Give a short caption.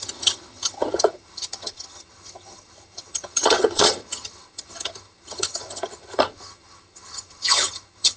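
Workshop hand-work noises in short, separate bursts.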